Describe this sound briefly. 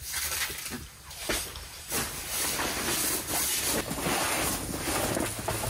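Rustling and flapping of the fabric cover of a folded inflatable camping sofa as it is unfolded and spread out.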